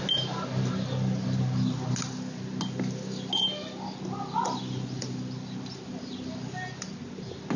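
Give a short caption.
Light handling clicks and clinks of a plastic eyedropper against a glass jar and the battery's cell openings as distilled water is drawn up and dripped into the cells, about five sharp clicks spread through, over a low steady hum.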